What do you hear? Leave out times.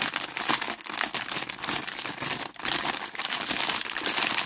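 Clear plastic bags crinkling and rustling as pink plastic toy kitchen pieces are handled and unwrapped, in long stretches broken by a few short pauses.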